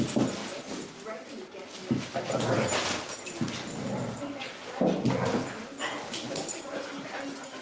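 Two dogs play-wrestling, with whining play noises over the irregular scuffle of their bodies and paws.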